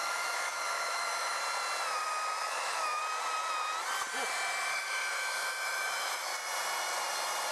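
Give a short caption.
Makita UC012G 40V cordless chainsaw running at full speed and cutting through a 25.5 cm log, a steady high electric whine of motor and chain.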